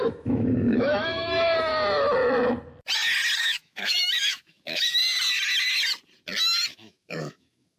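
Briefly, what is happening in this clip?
Domestic pig squealing in a series of calls.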